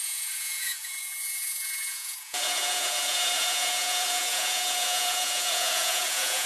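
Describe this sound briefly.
Benchtop bandsaw running, its blade cutting through a thick wooden block: a steady motor whine under the rasp of the cut.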